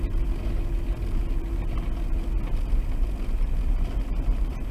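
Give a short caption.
Car driving slowly: a steady low rumble of engine and tyres on the road, heard from inside the cabin through a dashcam.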